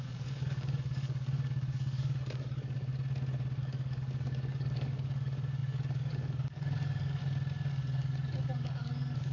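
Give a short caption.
Motorcycle engine of a sidecar tricycle running steadily on the move, heard from in the sidecar as a loud, even low drone.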